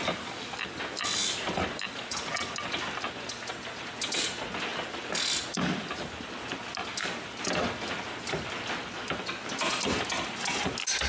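Irregular clicks and knocks of hand tools and dashboard braces and trim being fitted and fastened back under a car's dash, with a louder knock about halfway through.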